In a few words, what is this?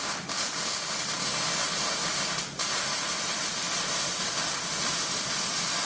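MIG welder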